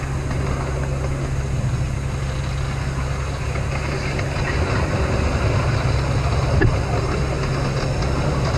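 Kiddie train ride running steadily along its track, a low steady hum with rolling rumble under it, and one sharp clack about six and a half seconds in.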